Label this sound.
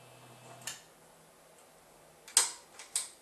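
stepper motor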